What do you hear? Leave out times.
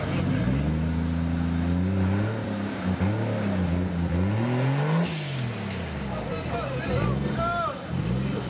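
Off-road 4x4's engine running at a steady speed.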